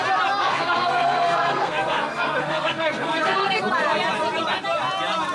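A crowd of people talking over one another: dense, overlapping chatter.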